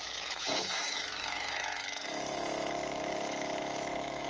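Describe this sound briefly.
Lightsaber soundboard in a custom Ben Solo hilt playing through its speaker.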